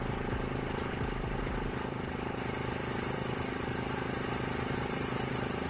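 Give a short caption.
Airbrush compressor motor running steadily with a hiss of air as red food colouring is sprayed onto fondant.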